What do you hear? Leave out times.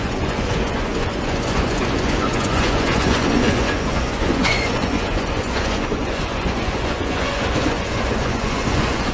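Passenger cars of a steam excursion train rolling past: the steady rumble and clatter of steel wheels on the rails.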